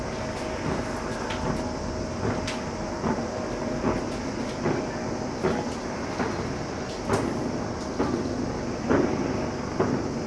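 Fireworks going off in the distance: a steady rumble with many sharp, irregular pops and cracks, a few each second.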